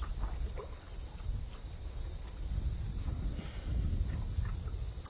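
Steady high-pitched drone of insects, unbroken throughout, with a low rumble underneath.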